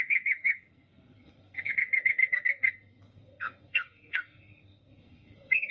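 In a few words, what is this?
bulbul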